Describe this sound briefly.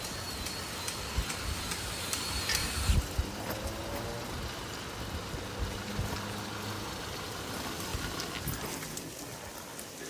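Wind rumbling on the microphone and tyre noise from a bicycle rolling along a paved promenade.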